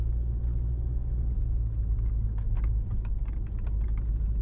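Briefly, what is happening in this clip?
Four-wheel-drive vehicle driving over rough ground: a steady low rumble of engine and tyres, with scattered knocks and rattles.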